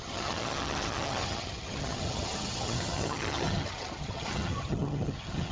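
Small surf breaking and washing up a sandy beach, the rush swelling and easing a few times, with wind buffeting the microphone as a steady low rumble.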